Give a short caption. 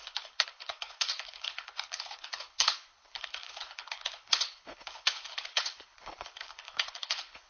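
Typing on a computer keyboard: quick, irregular key clicks with now and then a louder stroke, stopping briefly a couple of times.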